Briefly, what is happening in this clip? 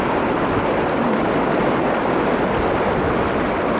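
Steady rush of river water flowing around waders and an elephant.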